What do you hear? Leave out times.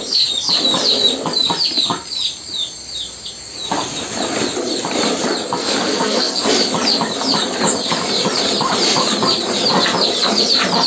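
A cow being milked by hand.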